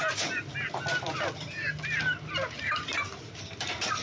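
Birds calling: many short, high chirps and clucks in quick succession.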